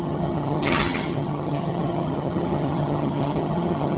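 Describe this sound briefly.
Hand hammer striking hot steel bar stock on an anvil while forging.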